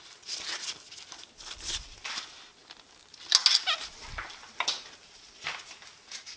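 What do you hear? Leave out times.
Irregular small clicks, scrapes and rustles of gloved hands working a hex key into the set screws of a lathe's headstock pulley.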